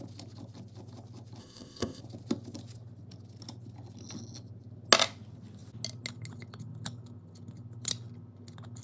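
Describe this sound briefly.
Screwdriver clicking and scraping against the metal of a Makita drill's motor housing as the brush holder and field coil are pried loose.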